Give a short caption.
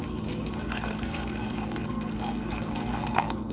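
Hot chai tea pouring from a stainless steel saucepan through cheesecloth into a mug: a soft, steady trickle, over a low steady hum.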